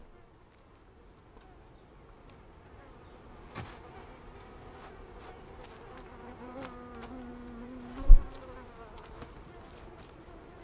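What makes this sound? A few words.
machete chopping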